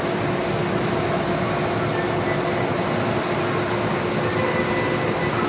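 Train-washing plant with a train rolling slowly through it: a steady mechanical whir and hiss with a constant low hum.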